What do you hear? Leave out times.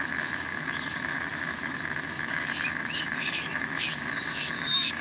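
Airbus A320-family jet airliner heard from inside the cabin.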